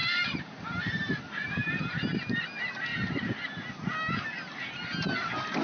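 A dog whining and yelping excitedly in many short, high, wavering cries, over soft low thumps.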